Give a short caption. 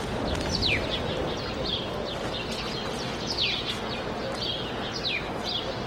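Birds calling.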